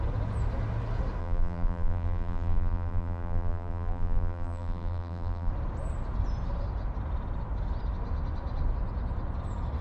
Suburban Manchester
I wish the cars would stop, so that I can enjoy the birdsong...